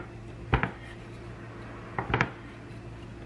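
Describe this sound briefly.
Kitchen knife chopping smoked brisket on a wooden cutting board.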